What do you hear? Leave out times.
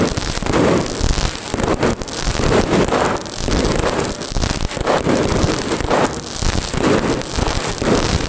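A continuous barrage of firecrackers, many sharp pops and crackles in quick succession.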